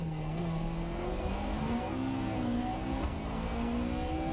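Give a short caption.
Opel Kadett 2.0 Rallye's four-cylinder engine heard from inside the cabin at rally pace, revs climbing and falling through gear changes and braking for corners.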